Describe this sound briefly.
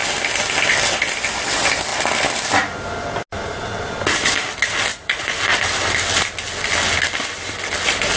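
Stick (arc) welding: the electrode's arc crackling and spitting steadily as a square steel tube is welded to a steel plate.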